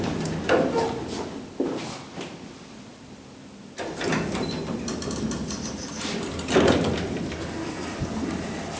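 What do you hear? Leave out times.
Deve-Schindler D-series roped-hydraulic elevator running during travel.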